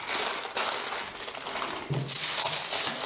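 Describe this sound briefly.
Aluminium kitchen foil crinkling and crumpling continuously as hands fold it and press it tightly around a loaf.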